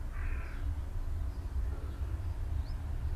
wilwerwiltz, church, bells
In the evening at the Saint-Willibrord church of Wilwerwiltz. In the distance the salarm signal of the closing train way gate, then an approaching train. Then the 19.00 church bells finished by the distant signal horn of the train, a car passing by another train arriving and a boy walking along whistling.
Wilwerwiltz, Kirche, Glocken
Abends bei der Sankt-Willibrord-Kirche in Wilwerwiltz. In der Ferne das Warnsignal der sich schließenden Bahnschranke, dann ein sich nähernder Zug. Dann um 19 Uhr die Kirchenglocken, schließlich das ferne Signal des Zuges. Ein Auto fährt vorbei, ein weiterer Zug kommt an und ein Junge spaziert pfeifend vorbei.
Die Kirche ist Teil des regionalen Kiischpelter Pfarrverbands.
Wilwerwiltz, église, cloches
Le soir à l’église Saint-Willibrord de Wilwerwiltz. On entend dans le lointain le signal d’alerte d’un passage à niveau qui se ferme puis le train qui approche.